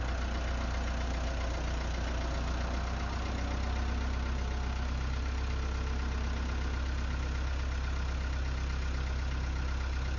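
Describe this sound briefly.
Bobcat skid-steer loader's engine running steadily while the machine carries a stack of lumber on its forks.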